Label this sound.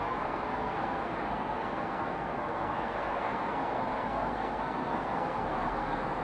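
ambient noise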